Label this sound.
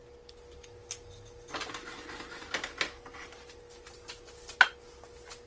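woodworking hand tool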